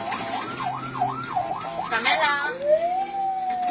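Ambulance siren sounding a fast yelp, about three up-and-down sweeps a second, then switching about three seconds in to a wail that rises and then slowly falls.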